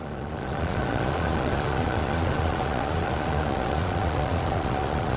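Falcon 9 first stage's nine Merlin 1D engines at liftoff: a steady, low-heavy rocket-engine rumble that grows louder about half a second in as the rocket climbs off the pad.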